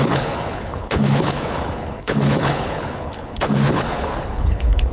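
Four shots from a Colt Cattleman black-powder revolver with a 5½-inch barrel, loaded with 24 grains of Swiss 3F powder, fired about a second apart. Each report leaves a long echoing tail that fades before the next shot.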